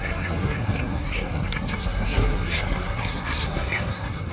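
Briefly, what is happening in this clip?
Ducks calling.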